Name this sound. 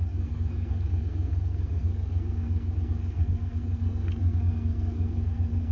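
boat engine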